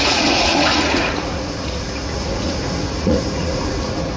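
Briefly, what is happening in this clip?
Kohler Highline Pressure Lite pressure-assisted toilet flushing.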